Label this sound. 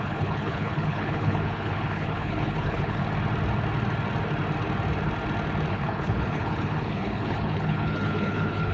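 hum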